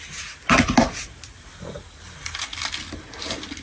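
Dry rustling and crinkling of artificial fall foliage stems being handled and pressed onto a wreath, with a couple of sharp knocks about a second in.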